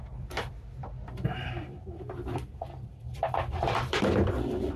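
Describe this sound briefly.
Hands handling wires and connectors at a battery: irregular rustles, scrapes and sharp clicks.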